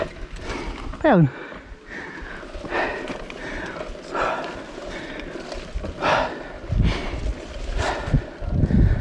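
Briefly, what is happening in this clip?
Mountain biker breathing hard while riding.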